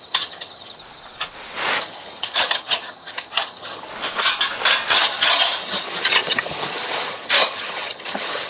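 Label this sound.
fire pit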